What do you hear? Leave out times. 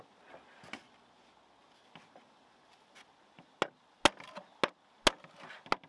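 Machete chopping bamboo.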